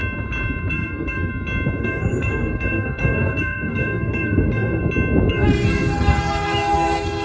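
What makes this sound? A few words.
train horn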